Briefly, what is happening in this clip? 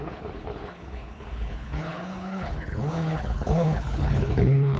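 Toyota Yaris WRC rally car's turbocharged four-cylinder engine driven hard on a snow road, revving up and down through the gears as it approaches.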